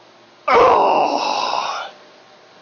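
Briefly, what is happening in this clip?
A man making two drawn-out wordless groans, the first sliding down in pitch.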